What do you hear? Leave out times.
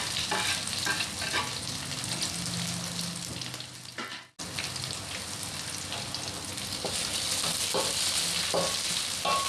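Chopped chillies, garlic, shallots and sliced beef meatballs sizzling in hot oil in an aluminium wok, with a metal spatula scraping and clicking against the pan as they are stirred.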